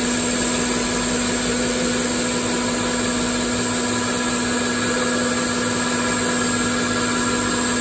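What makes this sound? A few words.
lathe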